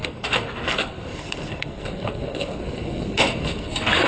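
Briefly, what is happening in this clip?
Alpine coaster sled running on its steel rails.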